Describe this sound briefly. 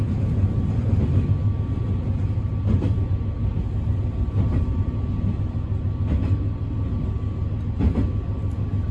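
Running noise heard from inside a Gomen-Nahari Line diesel railcar under way: a steady low rumble with a faint constant whine, and now and then a light knock from the wheels on the track.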